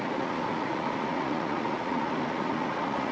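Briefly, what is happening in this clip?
Inside a Düsseldorf Stadtbahn light-rail car as it pulls away from a stop and runs along the line: continuous rolling and running noise.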